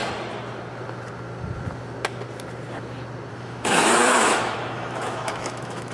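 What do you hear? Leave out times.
Electric sectional drain-cleaning machine spinning its cable in a clogged drain stack: a few short bursts.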